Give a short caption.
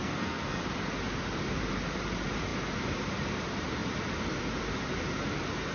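Dryer blowers of a Washtec SoftCare Pro rollover car wash running in the drying stage, blowing air over the car in a steady, unbroken rush.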